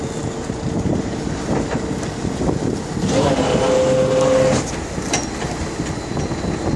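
Fishing boat's engine running, a steady low rumble mixed with wind and water noise. A short held tone rises over it for about a second and a half, about three and a half seconds in.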